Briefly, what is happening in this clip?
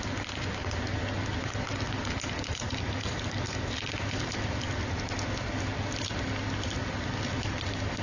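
Plastic sachet of miso ramen soup base crinkling and being torn open.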